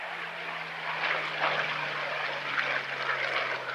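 Hawker Hurricane IIc's Rolls-Royce Merlin V12 engine and propeller running steadily in flight as it flies past, its engine note falling slowly in pitch.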